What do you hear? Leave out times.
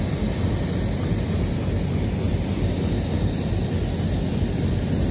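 Steady rushing noise of floodwater flowing across railway tracks, even and unbroken throughout.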